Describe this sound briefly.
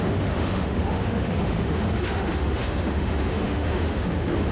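Freight train of log-loaded flatcars, tank cars and a covered hopper rolling past at close range, a steady rumble of steel wheels on rail with scattered clicks.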